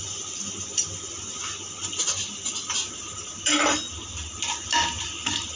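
Whole spices sizzling softly in hot mustard oil in a kadhai, with a metal slotted spatula clinking and scraping against the pan a few times in the second half.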